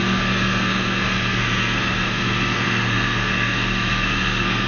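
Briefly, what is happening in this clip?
Rotax 912iS Sport four-cylinder engine and propeller of an F6 Hydran seaplane.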